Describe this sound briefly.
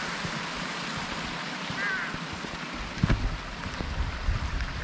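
Steady rush of a small mountain stream.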